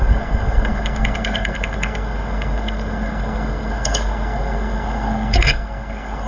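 Computer keyboard typing: a quick run of keystrokes about half a second in, then a single key press, and a louder press about five and a half seconds in.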